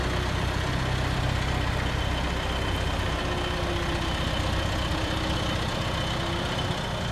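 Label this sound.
backup alarm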